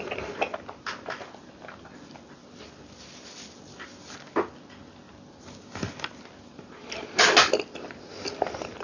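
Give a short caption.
Close-up chewing and crunching of crisp raw fruit coated in a thick bagoong (shrimp-paste) sauce.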